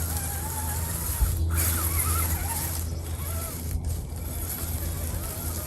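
Electric motor and gears of a radio-controlled crawler truck whining as it climbs over a log, the pitch rising and falling with the throttle.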